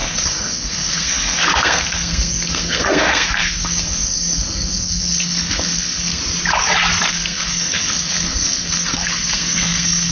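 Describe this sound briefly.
Steady high-pitched insect chorus, with brief rustles and cracks of vegetation several times.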